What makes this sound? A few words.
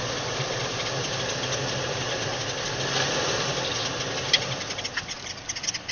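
car engine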